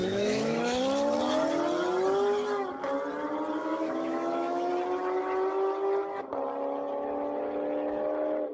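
Car launching hard down a drag strip, its engine revving higher through each gear. The pitch drops at a shift about two and a half seconds in and again about six and a half seconds in, then climbs again after each.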